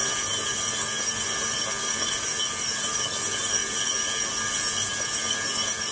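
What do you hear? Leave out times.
Ultrasonic bath running with the transducers driving the water: a steady, mostly high-pitched hiss with several faint steady whining tones.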